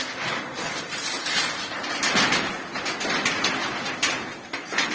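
Bamboo poles and roof sheeting knocking, scraping and clattering as a bamboo-framed hut is pulled down by hand, with many knocks close together.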